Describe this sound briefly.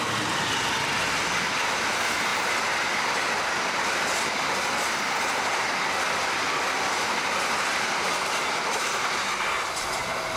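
Argo Dwipangga express train passing at speed.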